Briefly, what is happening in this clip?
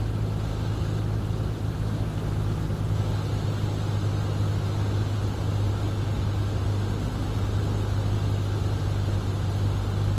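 Single-engine light aircraft's piston engine and propeller droning steadily, heard from inside the cockpit.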